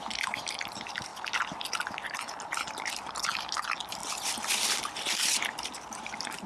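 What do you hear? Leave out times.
A Staffordshire bull terrier chewing and tearing at grass, heard as a run of irregular crunches and snaps.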